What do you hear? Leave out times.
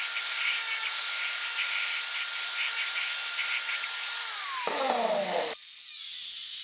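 Abrasive chop saw cutting through round steel bar, in loud, steady runs that start and stop abruptly. One run ends with the motor winding down in falling pitch.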